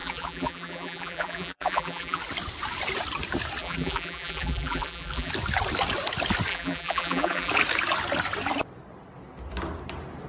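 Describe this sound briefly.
Water splashing and sloshing in irregular bursts as a puppy paddles while swimming.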